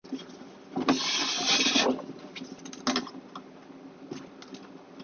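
Measuring tools handled on a wooden worktop: a sliding scrape lasting about a second, then scattered light clicks and taps.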